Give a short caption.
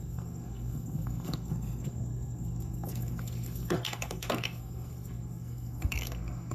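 Clinks and knocks of a hand tool and plastic fittings being handled at a drain pipe outlet as its cap is taken off, in a few short clusters.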